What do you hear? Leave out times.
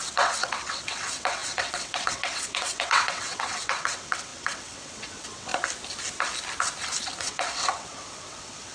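A plastic utensil stirring thick home-made slime in a small plastic cup: quick clicking, tapping and scraping against the cup's sides, coming in spells with a few short pauses.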